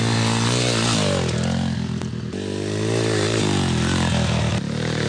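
Pit bike's small single-cylinder four-stroke engine revving hard under acceleration, its pitch climbing and dropping several times as the rider works the throttle and gears, with a couple of abrupt breaks.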